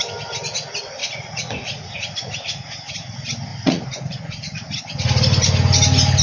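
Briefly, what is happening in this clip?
Swallows twittering: many short, high chirps in quick succession.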